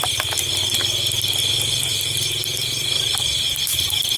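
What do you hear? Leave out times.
A steady night chorus of crickets, a continuous high trill, with frequent small crackles and pops from a wood fire's glowing embers.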